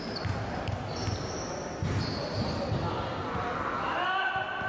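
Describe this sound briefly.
A basketball bouncing on a hardwood gym floor in a large, reverberant hall, with players' voices calling out and short high squeaks throughout.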